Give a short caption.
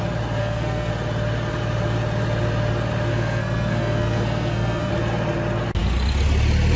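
Diesel tractor engine running steadily, heard from the driver's seat while driving down a dirt forest track.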